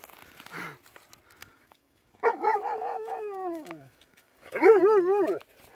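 A dog giving two drawn-out whining howls: the first, about two and a half seconds in, slides down in pitch; the second, louder, about four and a half seconds in, wavers up and down.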